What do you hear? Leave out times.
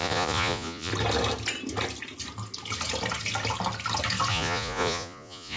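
Kitchen tap running hard, its water splashing over a hand into a steel bowl in a sink as the bowl is rinsed.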